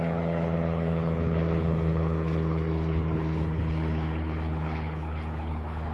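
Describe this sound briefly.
Cessna 172's piston engine and propeller at take-off power as the plane lifts off and climbs past.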